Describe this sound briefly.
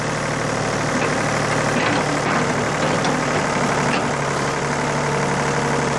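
Ford 555 backhoe's engine running steadily under load while the bucket digs at a tree stump, its valve lash freshly set.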